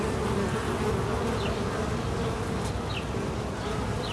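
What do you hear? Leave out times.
Honeybees humming at the hive entrance: a steady drone of many beating wings.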